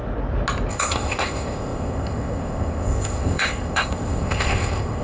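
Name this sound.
cutlery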